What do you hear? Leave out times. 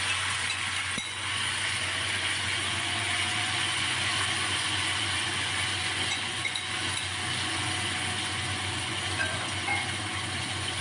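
Marinated chicken strips frying in hot oil in a grill pan, a steady sizzle, over a steady low hum.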